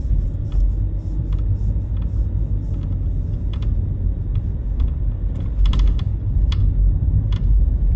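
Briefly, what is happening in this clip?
Steady low rumble of a car driving slowly, heard from inside the cabin.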